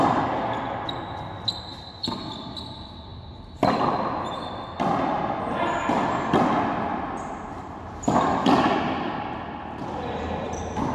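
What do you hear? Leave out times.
Frontenis rally.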